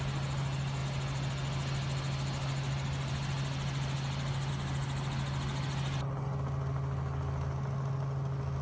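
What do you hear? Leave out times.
Helicopter in flight heard from inside the cabin: a loud, steady low drone of rotor and turbine engine.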